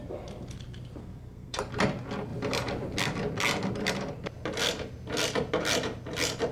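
Hand nut driver turning screws into a snowblower's auger housing: a faint run of short scraping twists, about two a second, starting about one and a half seconds in.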